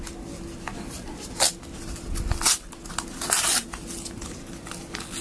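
Padded paper mailer being handled and peeled open by hand at a sticky taped flap: irregular rustling and crinkling paper with a few sharper crackles, the loudest just before three and a half seconds in.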